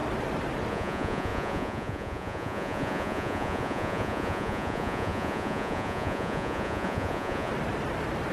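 Steady rush of a small waterfall and fast-flowing river water, with a brief slight dip in level about two seconds in.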